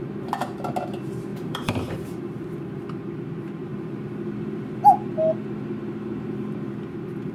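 A ceramic bowl set down and handled on a kitchen counter: a few light clinks and knocks over a steady low hum. About five seconds in come two short high squeaks, the loudest sounds here.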